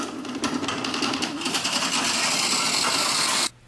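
Genie 6172 wall-mounted garage door opener running as it starts to close the door, shaking the torsion shaft to feel the bounce in the springs, its check that the door isn't stuck at the top. The steady mechanical buzz cuts off suddenly near the end.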